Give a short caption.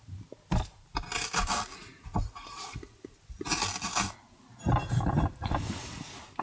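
Meal preparation.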